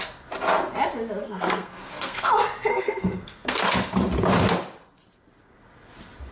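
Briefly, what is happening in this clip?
A desk drawer being rummaged through and slid, with items knocking and clattering inside it.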